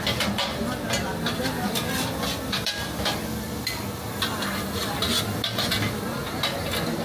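Metal spatula clanking and scraping against a wok in quick, irregular strikes as pad thai is stir-fried, with food sizzling underneath.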